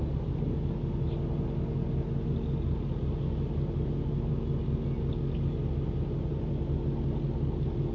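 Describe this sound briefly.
Fishing boat's engine idling with a steady low rumble and hum.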